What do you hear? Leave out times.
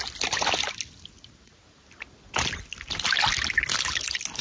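A small hooked fish thrashing and splashing at the surface of calm water in three bouts. The last bout is the longest and loudest, as the fish is lifted out of the water.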